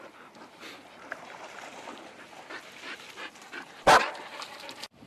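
Dog whining and yipping in short repeated calls, with one short, very loud bark about three and a half seconds in.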